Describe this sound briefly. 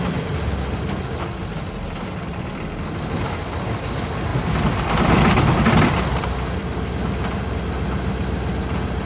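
Isuzu Cubic KC-LV380L city bus's V8 diesel engine running as the bus drives, heard from inside the cabin.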